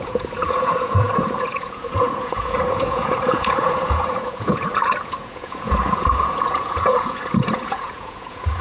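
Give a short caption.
Seawater gurgling and sloshing in uneven surges, recorded with the camera underwater, with a few sharp clicks.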